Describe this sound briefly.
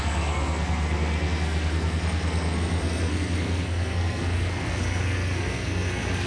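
MARC commuter train passing at close range.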